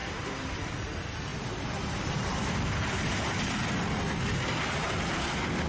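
Airbus A330 landing rollout: a steady, broad jet-engine roar that grows louder about two and a half seconds in as reverse thrust builds, then holds steady.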